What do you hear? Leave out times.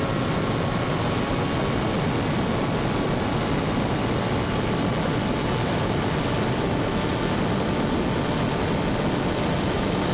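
Triumph Street Triple 675's inline three-cylinder engine at full throttle above 200 km/h, its note climbing slowly under heavy wind rush.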